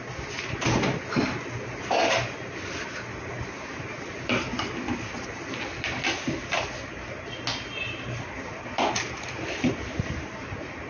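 About ten irregular knocks and clinks of a spatula and steel bowl of whipped cream being handled on a worktop.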